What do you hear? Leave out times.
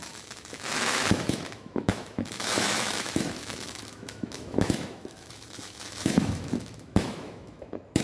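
Multi-shot fireworks cake firing shot after shot: a continuous run of launch thumps and sharp bursting bangs.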